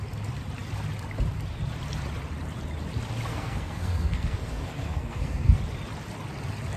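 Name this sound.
wind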